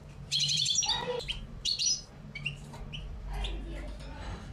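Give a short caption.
European goldfinch (parva race) singing.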